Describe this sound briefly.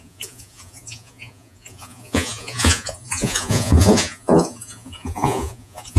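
Someone eating: chewing, with a metal fork clinking and scraping against a stainless steel pot.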